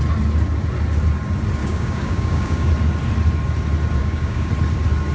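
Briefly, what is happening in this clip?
Steady rumble of a fast passenger river boat under way, heard from its open stern deck: engine noise mixed with the rush of the churning wake, with a faint steady whine above it.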